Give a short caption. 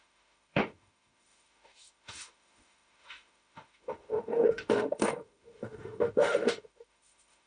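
Metal tools and lathe chuck parts being handled at a stopped wood lathe: a few scattered clicks and knocks.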